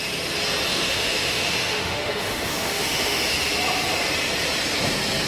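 Automatic glass bottle washing machine and its infeed conveyor running, a steady, even machine noise.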